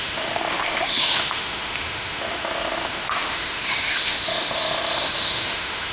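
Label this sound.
birds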